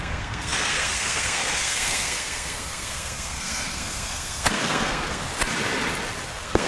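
A torch lighter clicks a few times, then a loud hiss rises as the fuses of two fireworks in a launch rack burn and the fireworks lift off. Three sharp bangs follow in the sky, about four and a half seconds in, a second later, and near the end.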